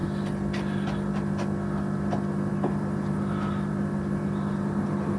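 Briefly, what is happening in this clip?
Steady low electrical mains hum, faint, with a few small clicks.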